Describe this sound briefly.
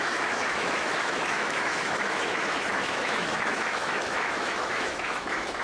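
Audience applauding.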